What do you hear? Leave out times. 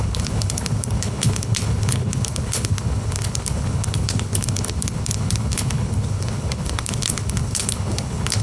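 Wood fire crackling and popping: irregular sharp snaps over a steady low rumble.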